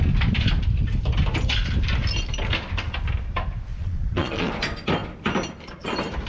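Steel lashing chains clinking and rattling against the low-loader trailer's metal deck as a combine harvester is chained down, in many short knocks over a low rumble that fades about four seconds in.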